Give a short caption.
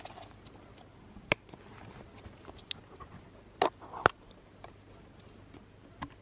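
Small plastic bait-worm tub being handled and its snap-on lid pried open: several sharp plastic clicks with soft rustling and scraping between them.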